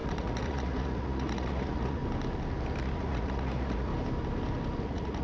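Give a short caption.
Semi-truck diesel engine idling steadily, heard close up from behind the cab, with a thin steady whine above it and a few light clicks.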